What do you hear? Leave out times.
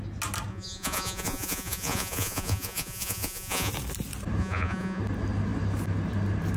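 Kitchen sounds over a steady low hum.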